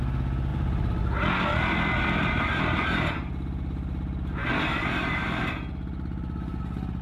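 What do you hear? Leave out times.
Hamm HD10 tandem road roller's diesel engine running steadily as the roller drives over paving stones with its drum vibration engaged.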